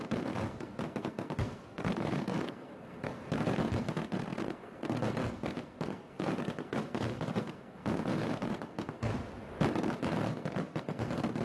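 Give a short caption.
Fireworks display: aerial shells bursting in quick succession, a dense, unbroken run of bangs.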